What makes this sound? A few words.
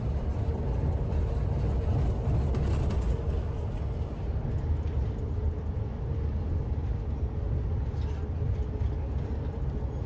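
bus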